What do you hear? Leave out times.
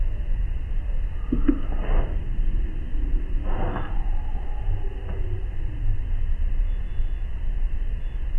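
Low room tone: a steady faint hiss with a few faint, drawn-out, indistinct sounds, the audio track of slowed-down slow-motion footage.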